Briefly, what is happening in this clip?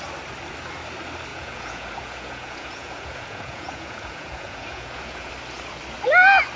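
Steady rush of flowing creek water.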